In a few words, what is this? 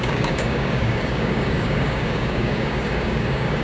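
background noise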